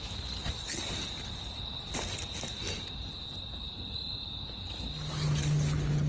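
An insect trills steadily on one high, unbroken note for about five seconds, with a few faint crackles of dry leaf litter. A little over four and a half seconds in, the trill stops and a low steady hum starts.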